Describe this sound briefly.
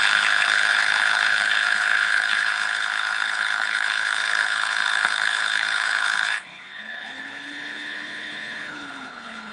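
AEG CX7 cordless stick vacuum running with its floor nozzle upturned and the BrushRollClean feature engaged.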